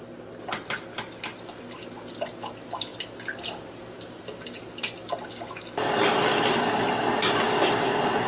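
Chopsticks clicking and scraping against a metal ladle while miso paste is worked into the soup, a string of sharp clicks with small liquid sounds. About five and a half seconds in, a steady hiss starts suddenly and stays.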